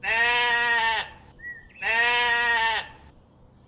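Racka sheep bleating twice: two long, steady bleats of about a second each, the second starting roughly a second after the first ends.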